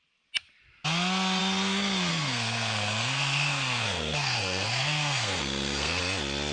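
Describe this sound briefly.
A hatchet knocks a few times on a plastic felling wedge in the back cut of a tree.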